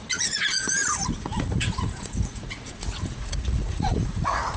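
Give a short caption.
Short, squeaky high-pitched cries and yelps, pitched up chipmunk-style because the recording is sped up, with a few knocks and a dull thud.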